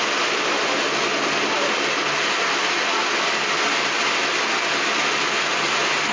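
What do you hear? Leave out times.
Steady engine and airflow noise of a military transport aircraft heard from inside its cockpit, with a low hum of a few steady tones.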